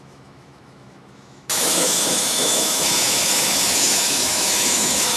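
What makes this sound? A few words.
pressure washer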